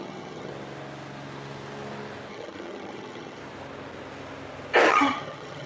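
A person coughs once, loudly and close by, about four and a half seconds in, over a steady low hum.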